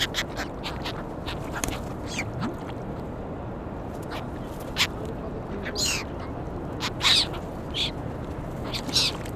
Quai Lucien Lombard, Toulouse, France - at the water’s edge
gull, duck, sound of water
at the water’s edge, walker speaks, noise from the city and traffic in the background
Capatation ZOOMH6